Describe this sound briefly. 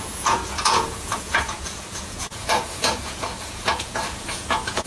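Scattered small clicks and taps of screws and a screwdriver being handled against a metal frame.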